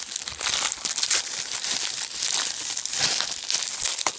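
Bubble wrap crinkling and crackling as hands unwrap a figure's stand, with irregular crackles throughout and a couple of sharper snaps near the end.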